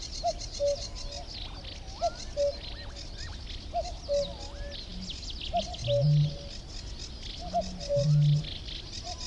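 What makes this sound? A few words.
cuckoo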